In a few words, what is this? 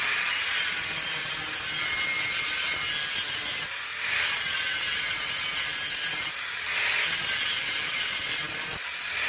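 angle grinder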